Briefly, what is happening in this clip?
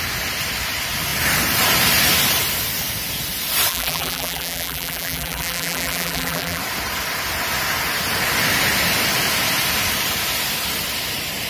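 Small waves breaking and washing up a sandy beach, with wind on the microphone.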